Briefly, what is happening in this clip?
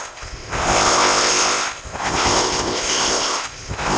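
Skis sliding and carving down groomed snow, mixed with wind rushing over the camera microphone.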